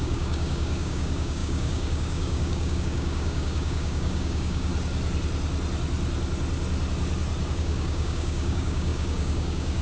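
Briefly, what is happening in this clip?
Steady low background hum, even in pitch and level, with no distinct knocks or clicks.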